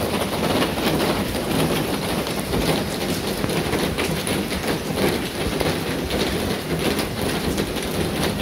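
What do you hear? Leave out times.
Steady rain, a dense even patter with many small drop clicks.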